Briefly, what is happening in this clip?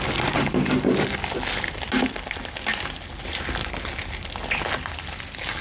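Hands kneading and squeezing thick slime mixed with clay: a steady sticky crackling and squishing with many small pops.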